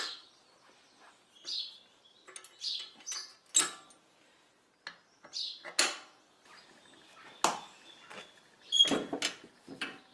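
Scattered metallic clicks, clinks and knocks from a rusty hydraulic ram's piston rod and steel fittings being worked by hand, with quiet gaps between them. A denser run of knocks comes near the end.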